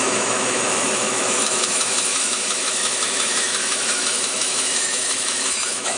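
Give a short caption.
Bandsaw running steadily while its blade crosscuts a wooden 2x4 into blocks.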